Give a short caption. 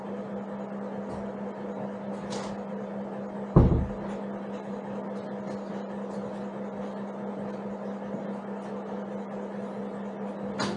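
A steady low electrical-sounding hum with a few scattered knocks and clunks of handling.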